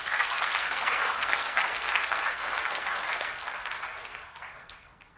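Audience clapping for a correctly recited verse. The clapping starts straight away and dies out over the last second or so.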